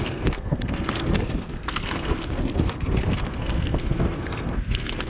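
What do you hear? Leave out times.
Mountain bike ridden at speed down a dirt trail: tyres crunching over the surface, the bike rattling with many sharp clicks, and wind buffeting the microphone.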